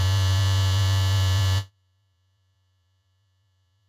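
A loud, steady electric buzz that cuts off suddenly about two seconds in, leaving only a faint low hum.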